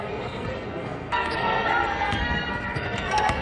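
Game sounds on an indoor basketball court: a basketball bouncing on the hardwood floor with a few sharp knocks in the second half, over voices echoing in a large gym.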